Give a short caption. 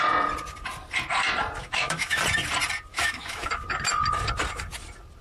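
A metal sheet being bent in a hand lever bending tool clamped in a vise: scattered clicks and taps of metal on metal.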